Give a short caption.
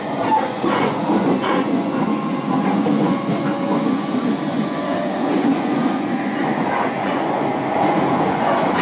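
JR Kyushu 305 series electric train heard from inside a motor car while running: the whine of its Toshiba permanent-magnet motors and VVVF inverter over steady wheel-on-rail running noise, with occasional clicks of rail joints. The motor whine is clearest in the first part and fades into the running noise later.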